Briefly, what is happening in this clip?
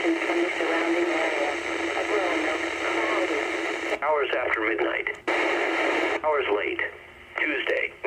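A NOAA weather radio broadcast received on a Maxon SM-4150 VHF mobile radio and heard through its speaker.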